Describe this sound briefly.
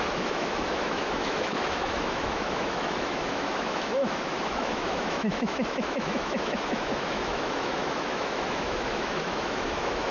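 Fast, shallow river water rushing steadily over stones.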